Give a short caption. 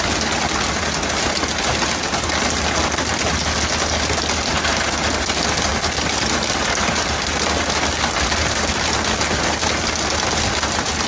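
A fishing boat's engine running with a steady low hum under a constant rush of spraying and splashing water.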